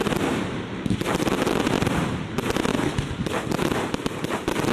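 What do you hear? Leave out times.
Aerial fireworks shells bursting in quick succession: loud booms one after another with crackling between them, broken only by short lulls.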